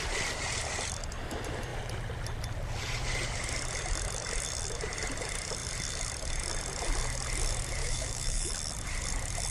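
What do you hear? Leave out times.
Spinning fishing reel being cranked.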